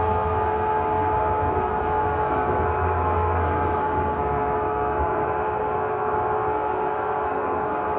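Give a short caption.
Steady room hum: a continuous machine drone with several fixed whining tones and a low rumble underneath, unchanging throughout.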